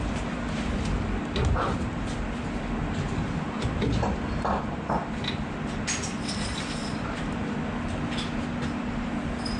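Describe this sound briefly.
Hand-disassembly of a VW Beetle front brake drum and wheel-bearing hardware.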